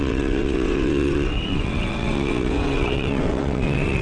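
Honda CG 160 Fan's single-cylinder four-stroke engine running under way through a Dore aftermarket exhaust, with wind rushing over the microphone. The steady exhaust note breaks about a second in and turns rougher.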